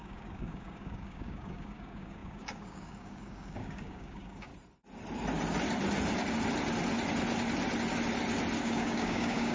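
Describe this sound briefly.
John Deere W70 combine harvester running steadily.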